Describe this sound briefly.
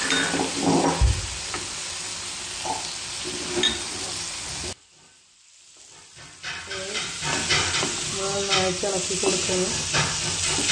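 Pickle gravy sizzling in a non-stick pan as a wooden spatula stirs fried fish into it, with scattered scrapes and knocks of the spatula on the pan.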